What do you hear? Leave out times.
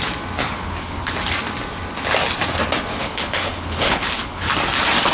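Scissors snipping through a plastic mailer bag, with the plastic crinkling and rustling as it is cut and pulled open.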